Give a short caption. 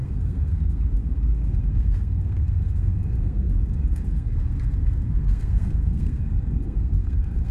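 Airbus A320-200 cabin during takeoff.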